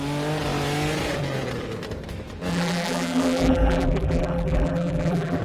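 Monster truck engine revving hard as the truck accelerates. Its pitch climbs in repeated sweeps over a loud rushing noise, and the sound changes abruptly about two and a half seconds in.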